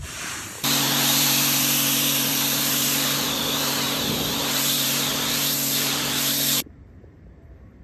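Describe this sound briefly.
Pressure washer spraying a pile rug: a steady hiss of the water jet over the machine's motor hum.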